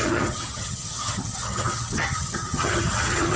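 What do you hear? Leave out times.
Hand milking.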